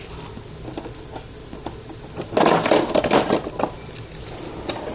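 Metal kitchen utensils clattering and clinking in a drawer as someone rummages through it, with a short cluster of sharp clicks and knocks about halfway through.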